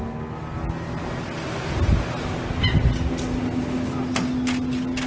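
Oriental pied hornbill giving harsh, honking calls about one and a half and two and a half seconds in, followed by a run of sharp clicks, over a steady low hum.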